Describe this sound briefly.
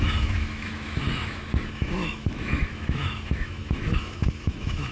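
Wind and water rushing past a tow-handle action camera as a water skier is pulled behind a boat.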